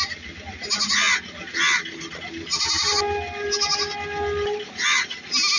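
Repeated short animal calls, about one a second, one of them wavering near the end. A steady held tone joins from about three seconds in.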